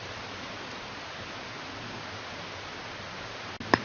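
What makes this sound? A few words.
gun loading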